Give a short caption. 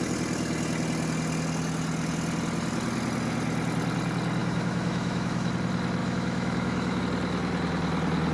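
Detroit Diesel 8V92TA two-stroke V8 marine diesel engine running steadily on a test stand.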